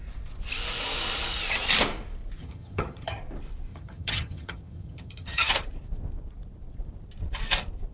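Cordless drill driving roofing screws through a sheet-metal ridge cap: one run of about a second and a half, falling in pitch as it ends, then several short bursts.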